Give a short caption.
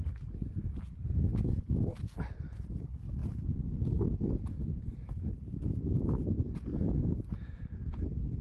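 Footsteps of a person walking on a sandy, stony footpath, under a loud, uneven low rumble.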